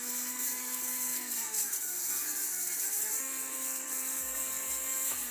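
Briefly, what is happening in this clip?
Electric mixer grinder running at full speed with its steel jar, dry-grinding fennel seeds and dried red chillies. It starts abruptly a moment in.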